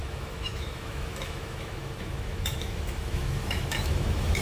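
Metal cutlery clinking against a plate about half a dozen times at uneven intervals, each a short sharp tick with a brief high ring, over a steady low background rumble.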